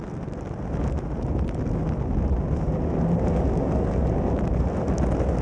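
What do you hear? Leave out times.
Folkrace car's engine running hard on a wet gravel track, heard from a bonnet-mounted camera, with wind buffeting the microphone and short sharp ticks of gravel and spray hitting the car.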